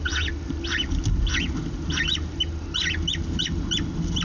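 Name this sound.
falcon chick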